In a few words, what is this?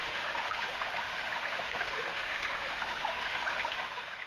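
stream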